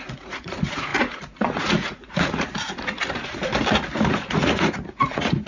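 Cardboard packaging and plastic vacuum attachments being handled. There is irregular rustling and scraping, with light knocks, as the tools are pushed into a cardboard insert in the box.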